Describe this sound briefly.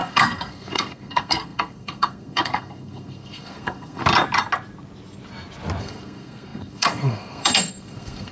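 Irregular metallic clicks, clanks and rattles of a garage door cable drum being turned and tightened onto its steel torsion shaft, with a couple of short high squeaks.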